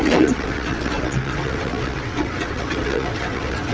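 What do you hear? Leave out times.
Steady low mechanical hum of a motor or engine running in the background, with a few light clicks and taps from hand work on the engine's valve gear.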